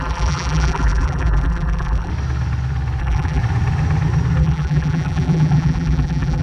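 LSA-supercharged LS V8 of a jet boat running steadily while the boat is underway, over a rush of water and wind.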